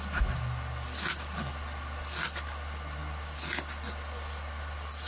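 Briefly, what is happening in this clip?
Kitchen knife chopping green onions on a cutting board.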